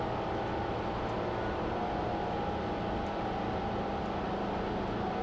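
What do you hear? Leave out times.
Cummins ISL9 inline-six turbodiesel and Allison six-speed automatic of a 2011 New Flyer Xcelsior XD40 bus, heard from inside the cabin as the bus drives along. It is a loud, steady engine drone with a higher whine over it and road noise.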